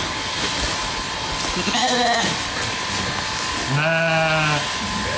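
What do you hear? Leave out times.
Zwartbles sheep bleating: lambs calling for their freshly shorn mother, whom they don't recognise by look or smell. There are four separate bleats.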